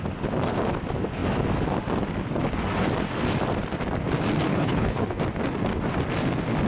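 Wind buffeting the microphone of a camera moving along a city street, with irregular gusts and thumps over the low rumble of traffic.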